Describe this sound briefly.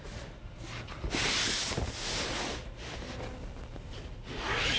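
A cardboard kit box being opened and its contents handled: the cardboard scrapes and rubs, plastic parts bags rustle in several swells, and there are a few light knocks.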